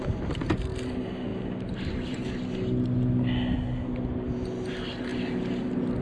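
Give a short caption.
A Daiwa Saltist spinning reel being cranked with a steady whirring hum as a hooked sheepshead is fought up to the boat.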